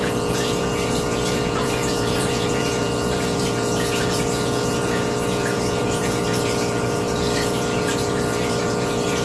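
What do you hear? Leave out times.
Reef aquarium's pumps humming steadily, with the constant hiss of moving water.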